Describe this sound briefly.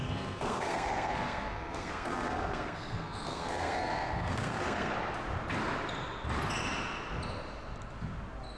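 Squash rally.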